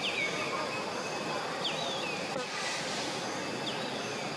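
Outdoor background hiss with short, faint high chirps every second or so, and one sharp click about two and a half seconds in.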